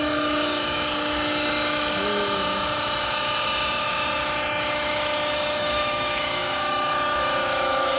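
Hydraulic power unit of a vertical baler running: electric motor and pump giving a steady hum with a constant whine.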